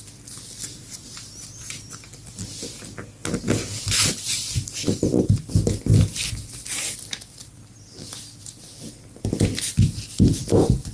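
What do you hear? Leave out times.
Gold foil origami paper crinkling as fingers fold and crease small flaps.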